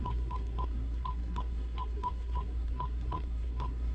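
Quansheng UV-K5-style handheld radio giving its key-press beep as its menu is scrolled: a quick string of short, identical single-pitch beeps, roughly two or three a second.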